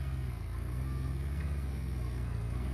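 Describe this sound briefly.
Diesel engine of heavy earthmoving equipment running steadily under load, its pitch rising and falling as it revs up and eases off.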